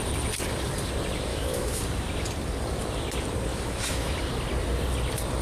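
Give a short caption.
Pond-side ambience of frogs calling in wavering croaks.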